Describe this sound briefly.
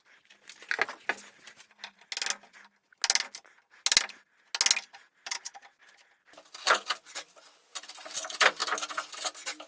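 Bench chisel paring wood out of a saw-scored rabbet along a board's edge.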